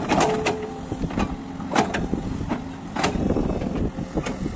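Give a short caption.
L&T-Komatsu hydraulic excavator working.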